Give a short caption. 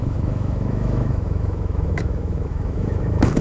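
Motorcycle engine running steadily as the bike rides a rough off-road trail.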